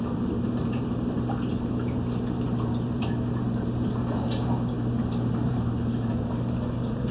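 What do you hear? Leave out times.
Submerged internal aquarium filters running in a turtle tank: a steady low hum with water trickling and dripping at the surface.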